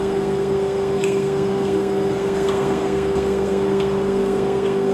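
Steady electrical or machine hum of room tone with a couple of faint small clicks.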